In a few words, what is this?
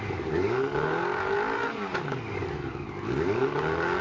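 motorcycle engine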